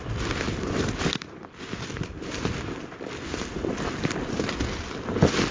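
Footsteps through low dense shrubs, the leaves swishing and rustling with each step, about two steps a second, with a short lull about one and a half seconds in.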